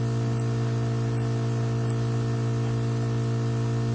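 Steady electrical hum with a faint hiss, with faint high ticks repeating a little under once a second.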